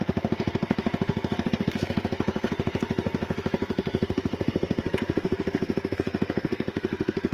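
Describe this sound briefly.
Suzuki GN125's air-cooled single-cylinder four-stroke engine idling steadily with an even exhaust beat.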